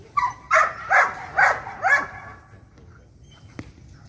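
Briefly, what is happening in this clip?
Belgian Malinois barking in four short runs of quick, loud barks during bite-sleeve training.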